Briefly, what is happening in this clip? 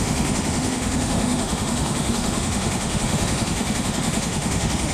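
Street traffic: a steady wash of engine and tyre noise from passing vehicles, with an engine hum swelling now and then as one goes by.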